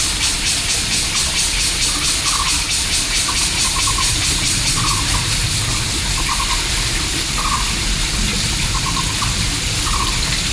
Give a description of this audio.
The frogs, Cicadas called, Aircraft, Binaural recordings